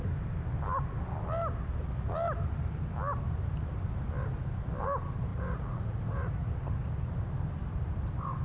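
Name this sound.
raven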